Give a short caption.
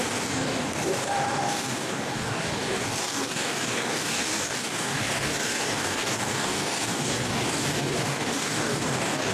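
Indoor swimming pool ambience: a steady wash of splashing and lapping water, with scattered small splashes.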